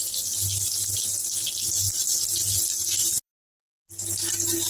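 Tomato pieces, cumin and a dried red chilli sizzling in hot oil in a kadai: a steady, fine crackling hiss. It breaks off completely for under a second about three and a half seconds in.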